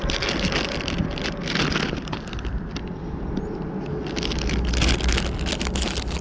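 Clear plastic lure bags crinkling and rustling as they are handled, with wind rumbling on the microphone.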